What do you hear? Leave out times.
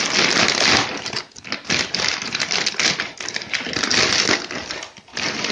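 Plastic courier mailer bag crinkling and rustling as it is handled and opened by hand.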